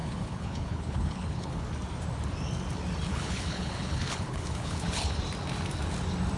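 Low steady rumble with scattered faint clicks, and one louder thump near the end.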